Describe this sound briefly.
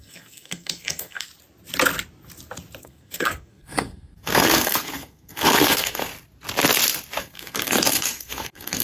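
Jelly slime being squeezed and pressed by hand, giving short crackling, crunching squishes.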